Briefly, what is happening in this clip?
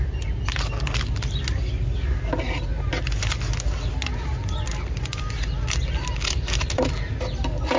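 Plastic wrapper of a chocolate wafer bar crinkling as it is handled and snipped open with scissors, in scattered short crackles and clicks.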